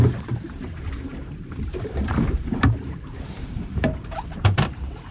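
Wind and water noise on a small boat at sea, with a steady low rumble on the microphone. Several sharp knocks and clicks come through it, one just after the start and a loud pair near the end.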